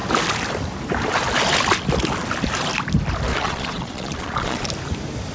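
Sea water splashing and lapping in short irregular bursts, with wind buffeting the microphone.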